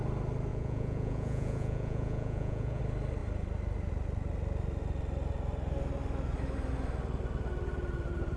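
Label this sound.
motorcycle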